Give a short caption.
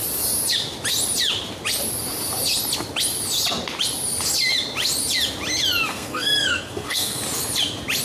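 Infant macaque crying: a constant run of high-pitched squealing calls that sweep up and down in pitch.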